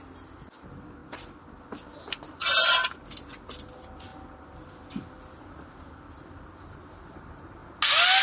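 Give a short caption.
A few scattered light clicks and knocks.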